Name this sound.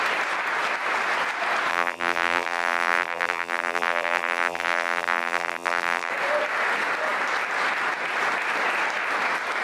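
applause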